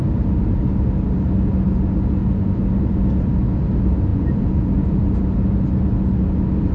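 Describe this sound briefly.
Steady cabin noise inside an Airbus A319 airliner descending on approach: the jet engines' drone and rushing airflow, with a steady low hum that swells and fades slightly.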